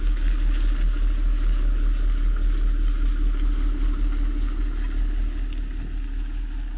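Diesel engine of an Iveco Eurocargo 12-tonne truck running under load as it climbs a muddy track, a steady low rumble that fades a little as the truck pulls away. The tyres are gripping on the mud.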